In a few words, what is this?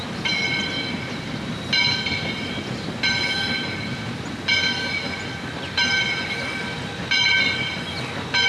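locomotive bell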